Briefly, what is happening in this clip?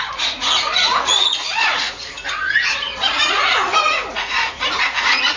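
African grey parrot chattering: a continuous run of short squawks, clucks and quick whistled glides.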